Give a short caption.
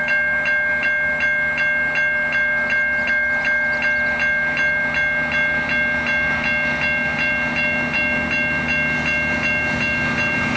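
Level crossing warning bell ringing steadily in rapid, evenly repeated strokes.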